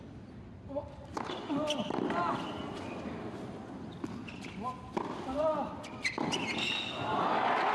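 Tennis ball bounced on a hard court before a serve, then sharp racquet strikes on the ball through a rally, with short vocal calls between the shots. Crowd noise swells into cheering near the end.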